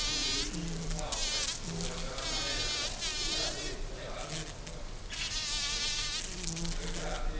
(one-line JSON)
{"date": "2011-06-04 06:40:00", "description": "Brussels, Rue Capouillet, a Bumblebee.", "latitude": "50.83", "longitude": "4.35", "altitude": "66", "timezone": "Europe/Brussels"}